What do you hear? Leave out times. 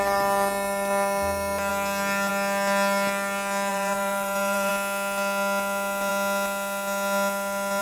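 TIG welding arc on titanium.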